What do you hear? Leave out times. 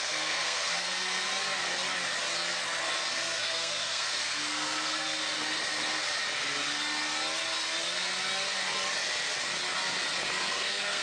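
Polaris Indy snowmobile's two-stroke engine running under way, its pitch climbing and dropping again and again as the throttle is worked, over a steady hiss.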